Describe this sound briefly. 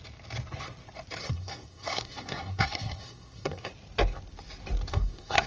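Scissors cutting through a flattened, foil-lined drink carton: a run of irregular snips and crackles, with the stiff carton crinkling as it is handled.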